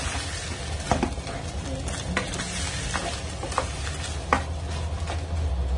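Wooden spatula stirring tomatoes and onions frying in a little stock in a nonstick pan: a steady sizzle with a few sharp taps and scrapes of the spatula against the pan, over a low steady hum.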